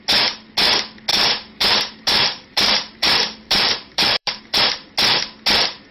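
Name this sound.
airsoft gun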